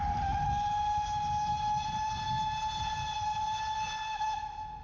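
Steam whistle of GWR 2-8-0T tank engine 5239 'Goliath' giving one long steady blast, held about four and a half seconds before dropping away, over a low rumble.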